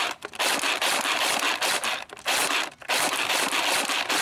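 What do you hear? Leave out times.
Black Ops Cottonmouth AK-74 battery-powered airsoft rifle firing on semi-auto.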